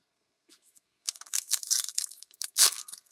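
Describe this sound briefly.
2012 Panini Prizm Baseball foil packs being ripped open one after another.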